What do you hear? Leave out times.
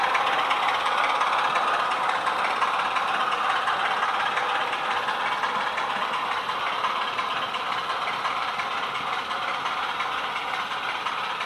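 Diesel engine sound from the factory sound decoder in a Roco H0 model of the ČSD T 752 diesel locomotive, running steadily as the model train moves along the layout.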